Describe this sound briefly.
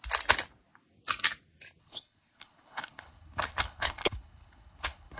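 Plastic 3x3 Rubik's cube being turned fast by hand: bursts of rapid clicking and clacking as the layers snap round, broken by short pauses.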